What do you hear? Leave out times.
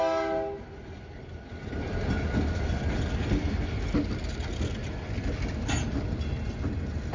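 BNSF 2911's multi-note diesel locomotive horn blowing the grade-crossing signal: two long blasts, one short and one long as the locomotive approaches. The engine's running is heard under it, and after the horn the train runs past with louder rail noise.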